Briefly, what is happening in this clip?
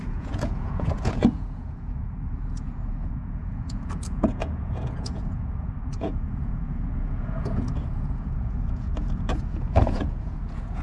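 Scattered sharp clicks and light knocks of hands handling a small plastic brake-pad wear-sensor connector and its wiring around a car's front brake caliper, over a steady low rumble.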